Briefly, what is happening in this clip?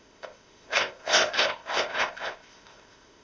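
Hands rubbing and scraping back and forth over the sheet-metal housing of a differential assembly, in quick strokes.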